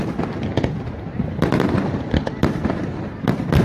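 Aerial firework shells bursting overhead: about eight sharp bangs at uneven intervals, several close together, over a steady low rumble of the display.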